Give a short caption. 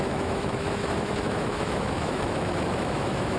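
Lotus 61 Formula Ford race car at speed: its Ford four-cylinder engine runs hard under heavy wind rush over the microphone.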